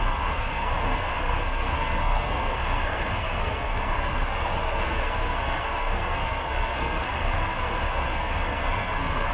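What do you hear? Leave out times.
Passenger train under way, the steady running noise of the carriage and its wheels on the rails heard from inside the car.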